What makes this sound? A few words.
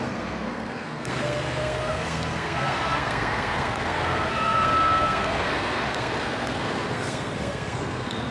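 siren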